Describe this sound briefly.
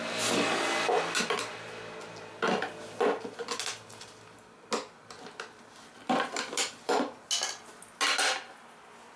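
Metal tyre levers clinking and scraping against a Yamaha Jog Poche scooter's wheel rim as the tyre is levered off by hand. The clicks come in an irregular run.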